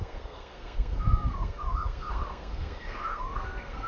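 A bird singing a series of short, slurred whistles that loop up and down, over a low rumble of wind on the microphone.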